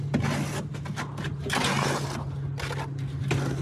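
A steel trowel spreads render across a wall in repeated scraping strokes, with short breaks between them. A steady low hum runs underneath.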